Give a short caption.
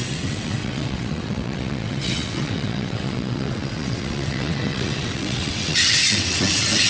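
CSX double-stack container train rolling past, its cars' wheels making a steady rumble on the rails.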